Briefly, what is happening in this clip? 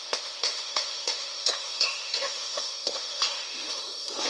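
Tomato, onion and green-chilli masala sizzling in ghee in a steel pot, stirred with a metal spoon that clinks and scrapes against the pot.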